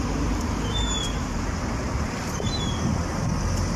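Short, thin bird calls that slur downward, repeating about every second and a half, over a steady low rumble of street traffic.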